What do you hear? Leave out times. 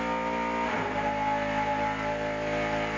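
Roush Yates Ford Daytona Prototype racing V8 on an engine dyno, running a simulated lap of Daytona at full throttle.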